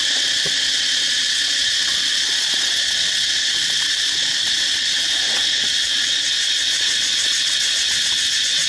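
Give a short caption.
Steady, high-pitched chorus of insects, an unbroken drone, with a few faint clicks and taps scattered through it.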